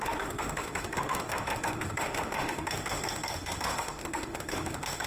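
A metal fork beating eggs and milk in a bowl: fast, steady clicking of the tines against the side of the bowl.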